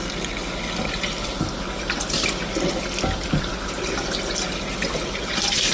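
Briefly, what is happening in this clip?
Kitchen tap running into a stainless steel sink while a cast iron skillet is scrubbed and rinsed in soapy water.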